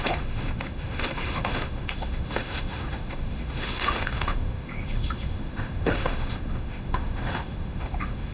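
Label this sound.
ambience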